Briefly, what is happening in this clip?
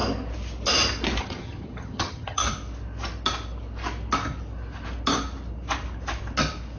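Wooden pestle pounding papaya salad in a clay mortar, with a spoon clinking against the mortar as the salad is turned.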